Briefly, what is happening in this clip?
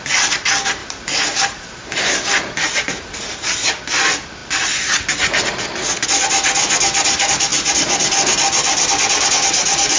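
Pencil scribbling on sketchbook paper in quick circular shading strokes.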